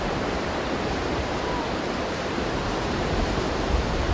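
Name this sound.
ocean surf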